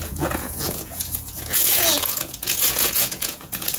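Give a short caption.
Paper gift wrapping being torn and crumpled as a box is unwrapped.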